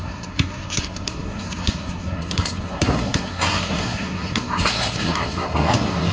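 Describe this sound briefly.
Soccer ball being kicked and dribbled on grass: short sharp thuds scattered throughout.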